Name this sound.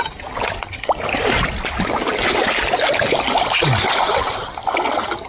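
water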